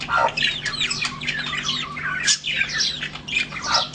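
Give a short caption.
Newly hatched chicks peeping constantly, many short, falling cheeps overlapping one another, with a faint steady low hum underneath.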